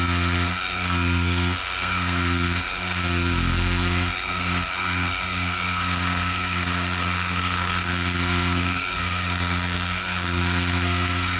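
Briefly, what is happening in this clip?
Cartridge tattoo machine buzzing steadily at about 7 on its power supply, its small beveler cartridge tapping into cased leather.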